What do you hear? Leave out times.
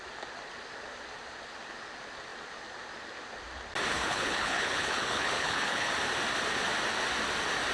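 Shallow rocky forest stream running over stones, a steady rush of water.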